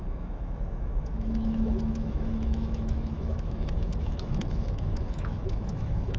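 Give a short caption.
City street ambience: a steady low traffic rumble.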